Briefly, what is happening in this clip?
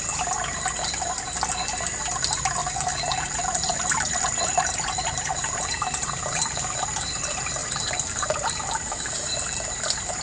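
Water running and trickling steadily, with many small splashes and drips, and a steady high-pitched whine over it.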